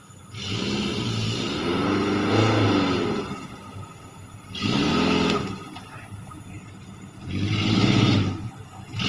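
Off-road 4x4's engine revved in repeated surges as it climbs a muddy trail: a long rev near the start, shorter ones about five and eight seconds in, and another starting just before the end, the pitch rising and falling with each burst of throttle.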